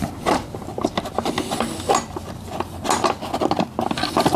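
Plastic battery tray of an E-Ride Pro electric dirt bike being pushed and shifted by hand inside the frame: scattered faint clicks, creaks and scrapes of plastic.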